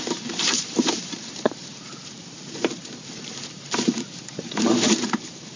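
Dry straw rustling and crackling in short, scattered bursts as a Rhode Island Red hen shifts about in her nest box, arranging the nest before laying.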